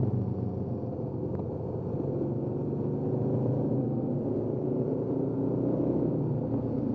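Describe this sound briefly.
BMW boxer-twin motorcycle engine running on the road, its revs rising and falling through a run of bends, with tyre and wind noise close to the rear wheel.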